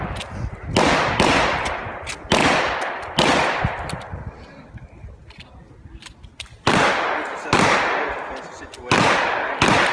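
Handgun fired ten times at a steady pace, five shots, a pause of about three seconds, then five more, each shot echoing off the range.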